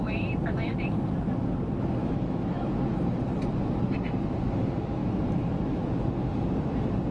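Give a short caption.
Jet airliner cabin noise: the steady, loud roar of the engines and the air rushing past the fuselage, heard from inside the cabin.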